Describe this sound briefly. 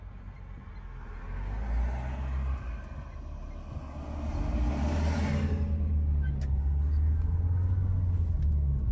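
Car cabin on a highway: steady road and engine rumble as the car drives along.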